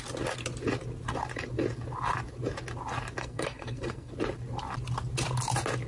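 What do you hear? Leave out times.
Dry, flaky grey-green clay being bitten and chewed close up, giving a run of sharp, irregular crunches. A faint steady low hum runs underneath.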